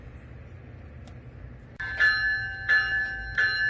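Low steady background rumble. After a sudden cut about halfway in, it gives way to a railroad bell ringing at a steady beat, about three strikes every two seconds.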